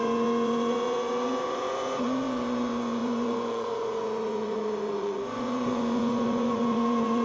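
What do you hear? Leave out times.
Yamaha YZF-R6's 599 cc inline-four running through an Akrapovic megaphone slip-on exhaust at road speed.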